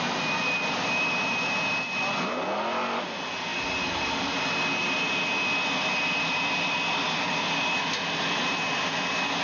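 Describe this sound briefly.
An engine running steadily and loudly.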